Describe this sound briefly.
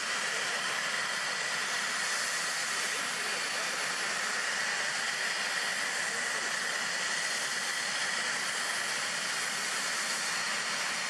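Steady high turbine whine and hiss from the UH-60JA Black Hawk helicopter on the ground, its rotor not yet turning.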